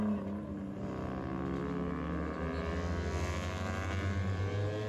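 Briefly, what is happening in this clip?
Car engines revving hard as cars accelerate away down the street.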